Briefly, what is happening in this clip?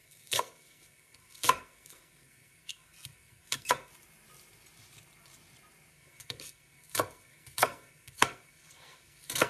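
Kitchen work clatter.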